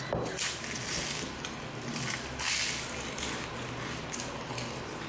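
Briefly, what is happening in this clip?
Close-miked eating: bites into a sugar-coated fried pastry and chewing.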